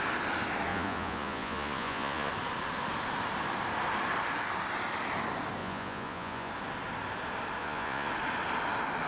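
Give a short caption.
A ChME3 shunting diesel locomotive's six-cylinder ČKD diesel engine running under power, a loud roar that swells and eases several times.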